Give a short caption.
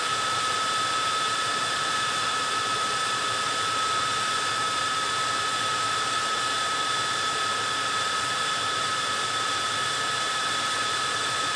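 Ground power unit cart running, cabled to the parked MiG-23.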